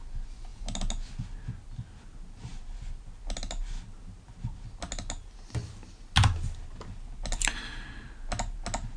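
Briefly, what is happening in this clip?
Computer keyboard keys and mouse buttons clicking at irregular intervals, single clicks and short runs, as a fillet radius is typed in and applied in a CAD program.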